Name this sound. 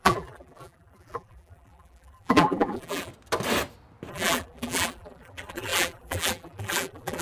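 hand plane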